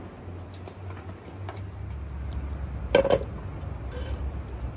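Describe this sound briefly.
A frying pan of chopped onion is set down on an iron stand over a wood fire.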